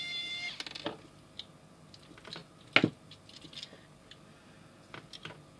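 Electric precision screwdriver whining steadily as it backs out a tiny screw from a plastic toy car's base, cutting off about half a second in. Then a series of light plastic clicks and taps as the toy is handled, with one sharp tap about two and a half seconds in that is the loudest sound.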